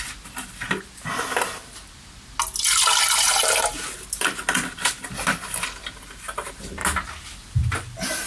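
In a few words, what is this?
pouring water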